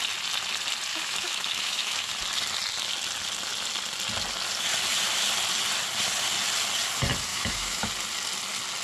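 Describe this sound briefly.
Vienna sausages and vegetables sizzling in a frying pan as they are stir-fried, a steady hiss with a few knocks.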